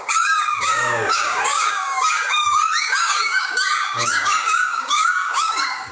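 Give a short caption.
A litter of three-week-old Jamthund (Swedish Elkhound) puppies whining and yelping together, many short high-pitched cries overlapping without a break.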